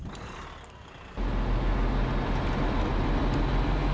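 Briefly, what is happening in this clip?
A vehicle's engine running low while its tyre rolls over and crushes plastic toys, with sharp cracks and crunches as the plastic breaks.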